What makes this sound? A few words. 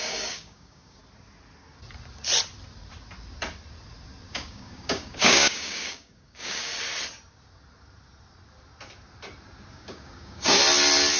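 power tool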